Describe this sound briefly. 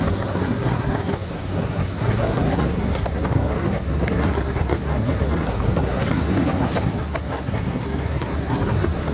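Wind rushing over the microphone and the engine of the vehicle carrying it, running steadily at road speed.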